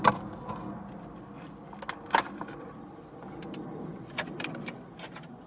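Packaging being handled while unboxing a small emergency hammer: light rustling of the box and clear plastic pieces, with scattered sharp clicks, the loudest about two seconds in.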